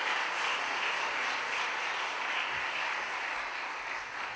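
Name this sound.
audience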